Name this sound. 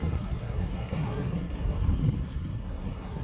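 jet airliner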